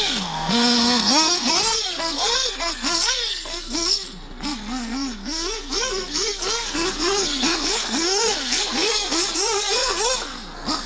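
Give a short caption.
Nitro RC buggy's FX two-stroke glow engine running at high revs, its pitch swinging up and down over and over as the throttle is opened and backed off.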